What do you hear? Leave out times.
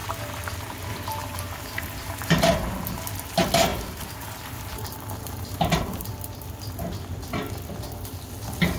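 Beaten eggs sizzling as they hit a hot, oiled cast-iron skillet.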